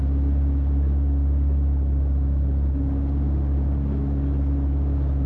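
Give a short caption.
Motorboat engine running steadily at cruising speed while the boat is underway.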